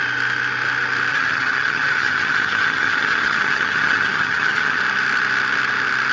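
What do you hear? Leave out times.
Motorcycle engine running at road speed, heard from a camera on the bike.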